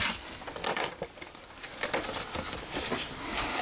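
Cardboard packaging rustling and knocking as a boxed scale-model truck is pulled out of a cardboard shipping box: a few short, irregular scrapes and clicks, the sharpest about a second in.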